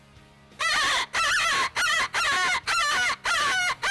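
Duel open reed coyote howler call blown as a rabbit distress call: a rapid string of loud, wavering squeals, about two a second, starting about a second in. A cupped hand fluttering over the bell makes the pitch warble.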